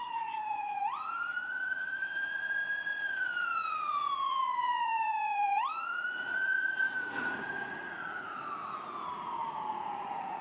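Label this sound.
siren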